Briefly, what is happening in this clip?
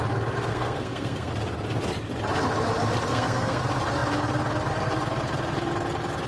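A vintage single-deck bus's engine running under way, heard from inside the passenger saloon as a steady low drone over road and body noise.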